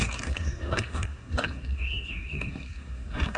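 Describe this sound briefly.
Gordon Setter panting softly and steadily with its mouth open, while small birds chirp now and then in the background.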